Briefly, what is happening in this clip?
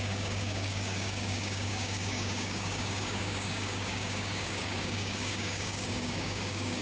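Heat shrink tunnel running.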